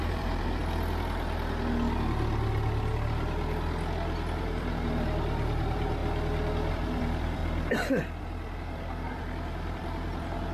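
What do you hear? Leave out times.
Powertrac Euro 55 tractor's diesel engine running steadily under load while pulling a disc plough through hard soil.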